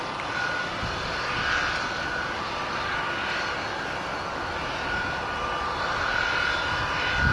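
Ford 7840 tractor's diesel engine running steadily while its side-arm flail hedge cutter works the hedge, a continuous mechanical drone with a faint whine over it. A few low thumps come near the end.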